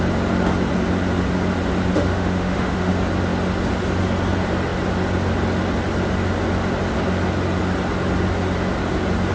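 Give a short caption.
Steady hum of factory machinery running.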